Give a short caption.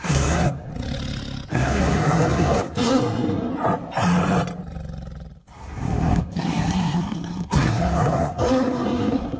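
Tiger roaring and growling loudly, one deep roar after another.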